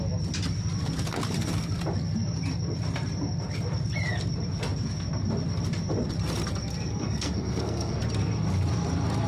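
Caged birds at a bird shop: scattered sharp clicks and flutters from the cages, and one short chirp about four seconds in. Underneath run a steady high-pitched tone and a low hum.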